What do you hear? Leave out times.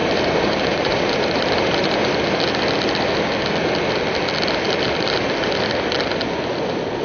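Riding a Buell 1125R motorcycle at speed: wind rushing over the bike-mounted microphone, with the 1125 cc V-twin engine faint underneath.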